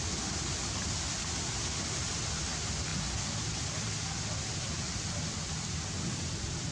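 Steady outdoor background noise: an even hiss with a low rumble underneath, and no distinct calls or knocks.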